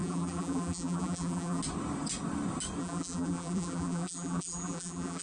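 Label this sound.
hammer on anvil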